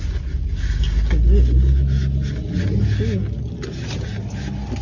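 A person's low, wordless voice twice, with light clicks and rustles of plastic takeout containers being handled, over a steady low rumble.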